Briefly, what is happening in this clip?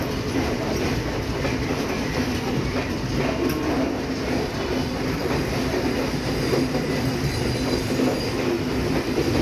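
Chinese-built passenger coaches of a train rolling past, their wheels rumbling and clattering on the rails.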